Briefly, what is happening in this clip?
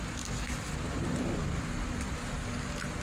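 A sheet of origami paper rustling and crackling as it is creased by hand, with faint small clicks over a steady background hiss.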